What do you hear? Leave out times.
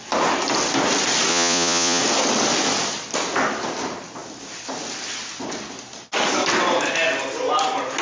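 Coiled plastic ground-loop tubing being handled and dragged across a plywood table: irregular knocks and scrapes.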